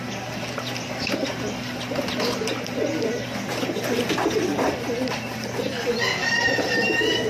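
Racing pigeons cooing, a low warbling that comes and goes, with a brighter, higher-pitched call near the end.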